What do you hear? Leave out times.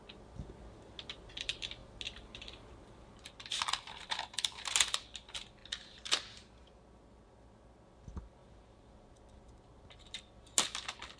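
Metal cookie stamp with a wooden handle being pressed and wiggled into rolled cookie dough on parchment paper.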